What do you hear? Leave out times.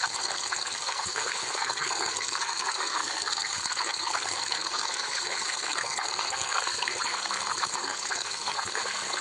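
Aquarium water trickling and bubbling steadily, with a constant hiss.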